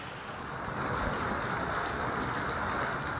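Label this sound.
hail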